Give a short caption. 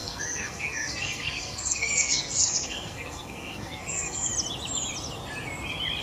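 Many small songbirds chirping and singing at once, their calls overlapping thickly over a steady background hiss.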